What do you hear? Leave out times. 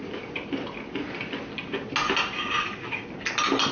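A metal spoon clinking and scraping in a small glass bowl of yogurt.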